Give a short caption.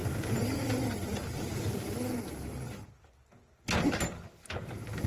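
Miniature ride-on locomotive's drive running as it pushes a snowplow through heavy, wet snow, its pitch wavering up and down.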